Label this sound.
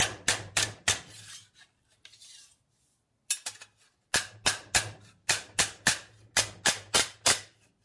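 mallet on sheet metal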